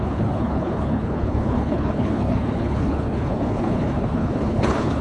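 Steady background noise with a low, even hum and no distinct event, with a short hiss near the end.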